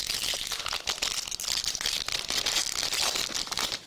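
Foil trading-card pack wrapper crinkling and crackling as it is torn open by hand. The sound is continuous and busy, then cuts off sharply about four seconds in.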